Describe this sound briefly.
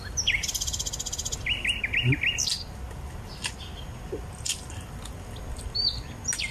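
Small birds chirping and calling.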